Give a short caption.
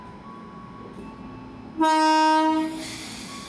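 KRL electric commuter train at a station platform.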